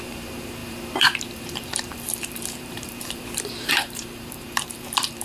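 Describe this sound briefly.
Seasoning being added to a bowl of raw chicken in egg.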